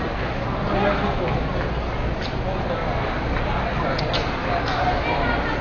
Luodong Station, Yilan County - Station hall
in the Station hall, Tourist
Luodong Township, Yilan County, Taiwan, 28 July 2014